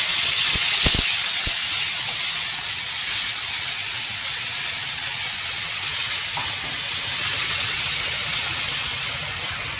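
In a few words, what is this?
frying food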